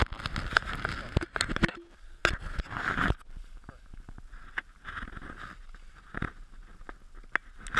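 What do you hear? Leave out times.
Wind rumbling on an action camera's microphone, with clothing rustle and irregular clicks and knocks from close handling of the camera and the rod and reel.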